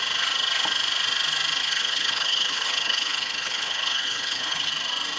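Steady, finely pulsing high-pitched buzz of a cicada chorus.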